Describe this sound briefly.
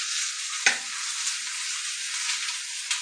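Food sizzling on a hot sizzler plate greased with ghee, under a steady hiss, while a spoon scrapes and clinks against a metal pot as food is served onto the plate.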